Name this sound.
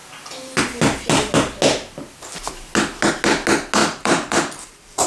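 floor tapping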